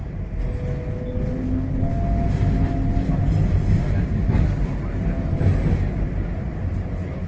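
Tram running, heard from inside the car: a steady low rumble of the ride with a few drawn-out whining tones, growing louder in the middle.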